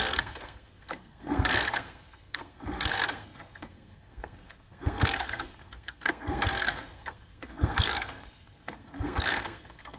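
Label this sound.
motorcycle kickstarter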